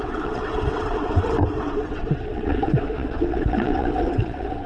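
Muffled underwater sound picked up by a submerged camera: a low, uneven water rumble and sloshing, with a few short knocks along the way.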